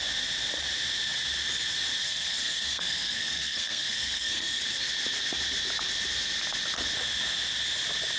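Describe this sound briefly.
A steady, faint chorus of insects, two unbroken high drones.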